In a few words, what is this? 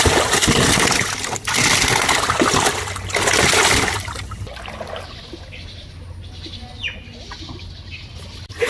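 fish splashing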